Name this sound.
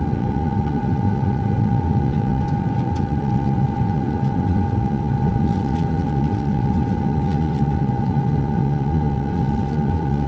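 machine hum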